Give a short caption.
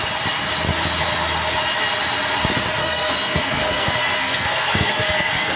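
Large band sawmill cutting a hard, dry bengkirai (yellow balau) log: a steady, high-pitched whine of the blade running through the wood.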